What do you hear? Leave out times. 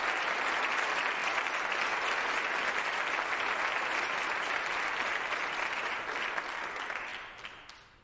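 Audience applauding steadily.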